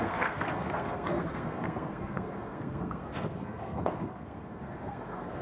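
Spectators chatting in the stands of a ballpark, many voices overlapping with no one voice standing out, and a few short sharp knocks.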